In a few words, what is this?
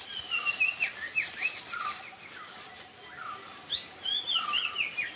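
bird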